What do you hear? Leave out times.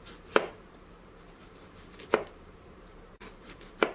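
Chef's knife slicing a jalapeño pepper into rounds on a cutting board.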